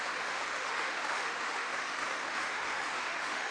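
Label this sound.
applause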